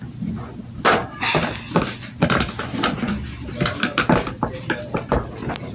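Irregular clicks, taps and rustles of hands working a plastic toy wrestling ring, fitting the elastic ropes onto a corner turnbuckle post. The sharpest knock comes about half a second in.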